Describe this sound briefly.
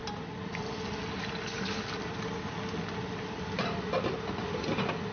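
Eggs frying in a pan over a gas burner: a steady sizzle, with a few sharp clicks and knocks scattered through it.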